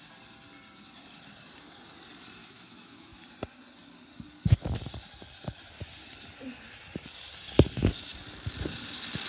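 Handling noise from a phone held by hand: a few sharp knocks and taps past the middle, then cloth rubbing against the microphone, growing louder near the end.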